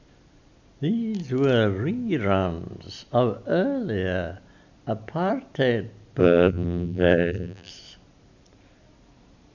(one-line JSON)
{"title": "University of Kwa-ZuluNatal, CCS, South Africa - Dennis Brutus, when we marched through Alex...", "date": "2009-02-05 14:23:00", "description": "Dennis recites “Memory”, a poem picturing a march through Alexandra in 2004. This is the poem we then continue talking about in our conversation…\nThe poem and further clips from the recording with Dennis are included in remix in the radio play LONG WALK 2009. A playlist of clips from the radio play is archived here:", "latitude": "-29.87", "longitude": "30.98", "altitude": "145", "timezone": "Africa/Johannesburg"}